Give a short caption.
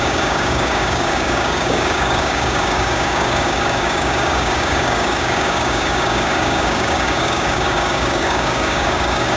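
Steady mechanical whir of a running film projector, unchanging, with a constant low hum.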